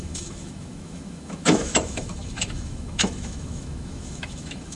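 Hand tools knocking and clinking against metal parts in a truck's engine bay. There are a few sharp knocks, the loudest about one and a half seconds in and another about three seconds in, over a steady low rumble.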